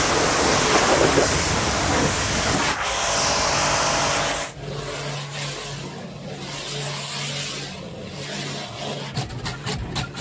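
High-pressure water jet from an electric pressure washer spraying with a loud, steady hiss. About five seconds in the hiss drops off sharply and becomes quieter and muffled, heard from inside the car, over a low steady hum. Near the end comes a quick run of taps as the jet strikes the window glass.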